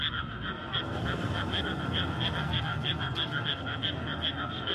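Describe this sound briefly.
Loud breeding chorus of many frogs in a flooded rice paddy: males calling in dense, rapid pulsing croaks that overlap into a continuous din.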